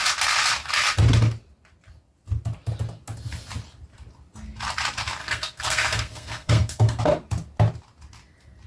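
A 2x2 speed cube clacking as its layers are turned fast through a solve of about a second and a half, ending in a sharp knock as it is put down. More bursts of clacking turns follow, with a few sharp knocks near the end.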